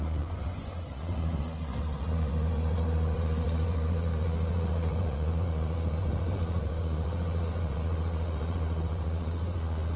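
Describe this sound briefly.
Heavy diesel engine of earth-moving machinery running steadily, a deep low drone that holds an even level.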